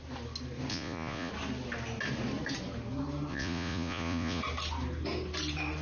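Scattered metallic clicks and short clinks of a screwdriver working at the foot of a metal shelf bracket on the wall, some with a brief ring.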